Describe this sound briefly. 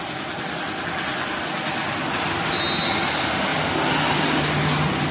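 Steady mechanical running hum of tire-shop machinery while a tire is worked off its rim on a tire-changing machine.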